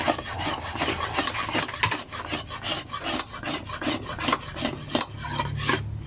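A small hand tool being drawn along the edge of a wooden mandau blade, shaving the wood in quick rasping strokes about three a second. The strokes stop about five and a half seconds in.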